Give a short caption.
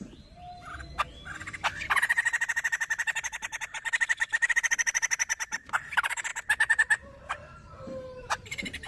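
White-crested laughingthrush (poksay jambul) calling loudly in repeated bouts of rapid, chattering laughing calls.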